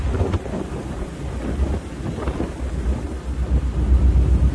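Wind buffeting the microphone of a boat under way over choppy sea: a heavy, fluttering low rumble over the rush of churning water from the wake. It cuts off abruptly at the end.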